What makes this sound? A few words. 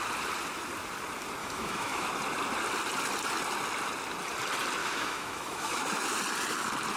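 ocean waves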